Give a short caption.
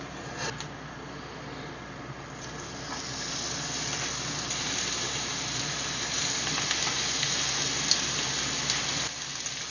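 Sliced Japanese long onion sizzling in hot oil in a frying pan, stirred with chopsticks.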